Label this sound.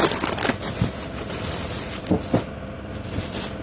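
plastic bag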